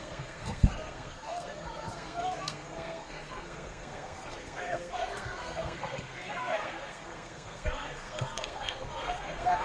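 Distant, scattered voices of players and spectators calling out around a soccer field. A sharp thump comes about half a second in, and a smaller one about seven and a half seconds in.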